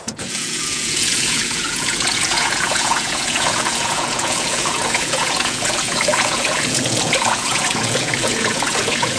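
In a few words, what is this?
water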